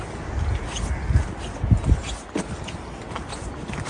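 Footsteps on a wet, stony track: a few irregular soft steps over a steady low rumble.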